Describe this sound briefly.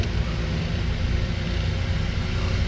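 Small oscillating electric fan running: a steady low hum with a soft rush of air.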